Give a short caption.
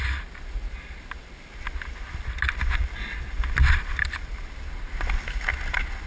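Skis scraping and chattering over thin, lumpy, crusty snow lying on grass and dirt, in uneven bursts over a low rumble. Several sharp knocks ring out.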